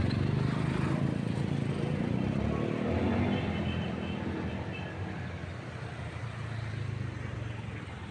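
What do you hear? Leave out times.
A motor vehicle passing.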